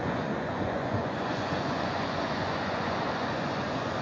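Muddy floodwater of a river in spate rushing past in a steady torrent, a continuous hissing rush with no breaks.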